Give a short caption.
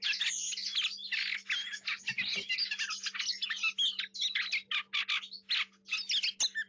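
Lesser whitethroat singing a long, rapid warble of short notes.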